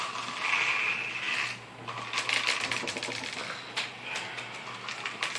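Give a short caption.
Small hard clicks and light rattles of brass shotgun shells and loading parts being handled on a wooden table.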